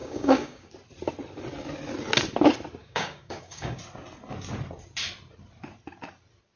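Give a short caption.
Scattered soft rustles and light clicks and knocks close to the microphone.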